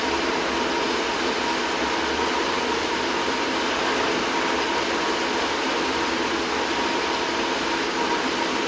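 Steady machine hum and hiss with a constant high tone.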